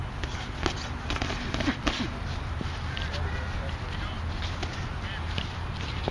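Boxing gloves smacking against gloves and headgear during sparring: a quick flurry of sharp slaps in the first couple of seconds, then scattered hits, with feet shuffling on grass and a steady low rumble underneath.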